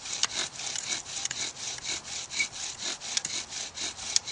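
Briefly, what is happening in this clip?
Bow drill: a lodgepole pine spindle spun back and forth in a lodgepole pine hearth board, a rhythmic scraping rub with each stroke of the bow.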